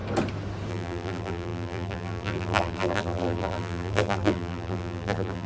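Irregular light clicks and taps of handling at a sewing machine that is not running, with a steady low hum underneath.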